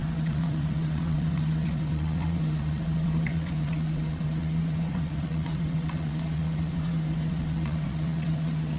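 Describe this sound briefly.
A steady low hum, with faint scattered clicks and rustles from a baby macaque handling a leaf wrapper and eating a soft rice cake.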